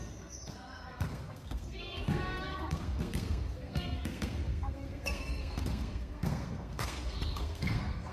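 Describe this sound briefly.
Badminton doubles play in a large gym hall: rackets striking a shuttlecock in sharp cracks at irregular intervals, with shoes squeaking and thudding on the wooden court floor. Players' voices are heard among the hits.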